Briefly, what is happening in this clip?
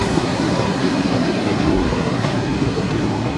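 Electric locomotive-hauled passenger train running past at close range: a steady rumble of steel wheels on rail, with wheels clicking over the rail joints.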